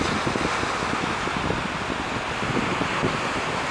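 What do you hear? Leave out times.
Wind buffeting the microphone over a steady wash of surf on the beach.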